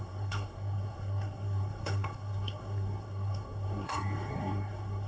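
A metal ladle clinking against a stainless steel soup pot and bowl as soup is ladled out: a few sharp clinks, the loudest about four seconds in. Underneath runs a steady low hum that pulses about twice a second.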